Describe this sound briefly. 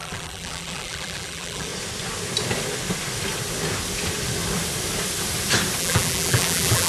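BR Ivatt Class 2MT 2-6-2 tank engine No. 41312 approaching with a train of coaches, growing steadily louder until it passes close by with a hiss of steam. A few sharp clicks sound from the running gear and rails along the way.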